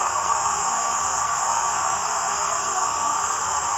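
Steady hiss with a faint hum underneath: the background noise of the film's soundtrack, with no other sound standing out.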